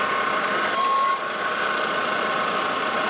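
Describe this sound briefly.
Lodge and Shipley metal lathe running steadily with a constant whine, while a threading tool chamfers the corners of a steel hex-head bolt.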